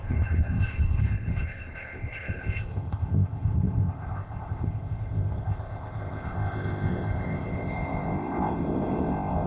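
Grade-crossing warning bell ringing steadily, then cutting off about two and a half seconds in. Underneath, a low rumble with irregular thumps from the passing freight train on the rails, with a growing rushing noise near the end.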